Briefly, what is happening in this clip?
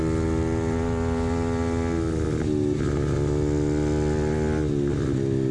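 Apollo RFZ 125cc pit bike's single-cylinder four-stroke engine running hard under throttle while riding, its pitch dipping briefly and climbing again several times as the gears change.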